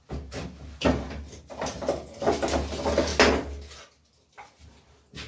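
Dry firewood sticks and bark being rummaged through and picked up from a pile: an irregular clatter and scraping of wood, with a sharp knock near the end.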